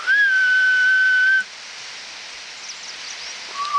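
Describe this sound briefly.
Two long whistled notes.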